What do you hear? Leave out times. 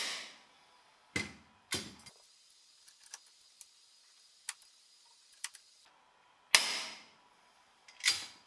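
Handheld pop rivet gun fastening a small metal bracket to a plastic dashboard. Light clicks of handling come first.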